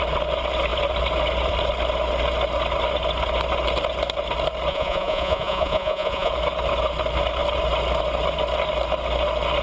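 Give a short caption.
Mini bike engine running steadily while riding, holding an even pitch, with a low rumble of wind on the microphone.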